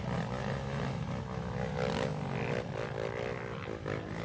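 Several off-road dirt bike engines running together, idling and being blipped, with pitches rising and falling as the riders work the throttles.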